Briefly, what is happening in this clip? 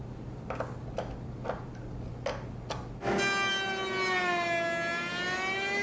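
A few sharp clicks as the router lift's height is adjusted and locked, over a low steady hum.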